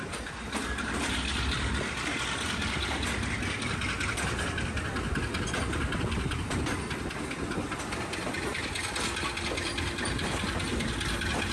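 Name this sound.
diesel locomotive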